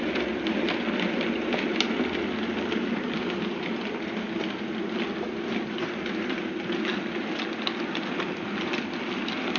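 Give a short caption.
Model train running along the layout's track: the wheels rumble and click over the rail joints.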